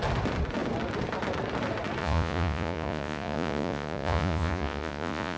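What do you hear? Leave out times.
Fireworks display firing at full intensity: a dense, unbroken crackle of many small reports, with repeated deeper booms of shells bursting.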